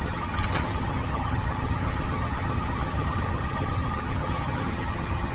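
An engine idling steadily with a low rumble, with a couple of light clicks about half a second in.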